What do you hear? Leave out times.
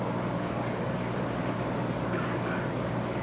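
Fire apparatus engine running steadily: a constant low drone.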